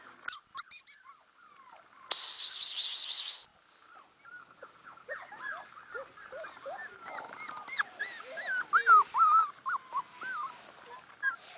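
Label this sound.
puppy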